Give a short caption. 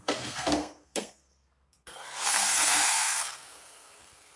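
White MDF cabinet panels knock and bump as they are handled and set in place.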